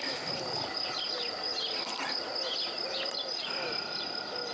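Outdoor ambience: birds chirping in short calls over a steady high-pitched insect drone, with a single sharp click about three seconds in.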